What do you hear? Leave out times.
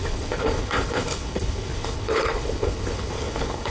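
Irregular light clicks and taps of a screwdriver taking the screws out of a laptop's plastic bottom case, and of the small loose screws being set down on a tabletop.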